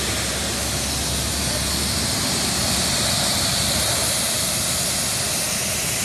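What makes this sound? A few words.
smoke machine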